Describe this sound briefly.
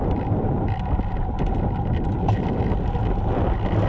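Wind rushing over a bike-mounted camera's microphone, with tyre and road noise, as a time-trial bicycle is ridden.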